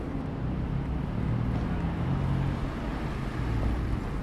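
Street traffic: a motor vehicle's engine hums low and swells about one and a half seconds in, over a steady wash of road noise.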